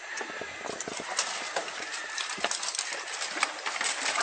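Dry branches and twigs crackling and snapping in an irregular run of clicks as a person clambers through a tangle of deadwood.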